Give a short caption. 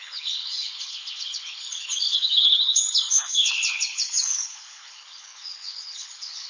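Songbirds singing.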